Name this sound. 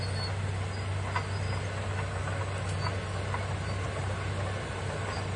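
excavator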